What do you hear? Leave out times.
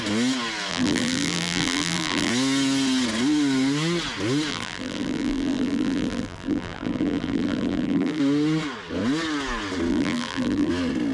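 Trail motorcycle engine revving up and down over and over.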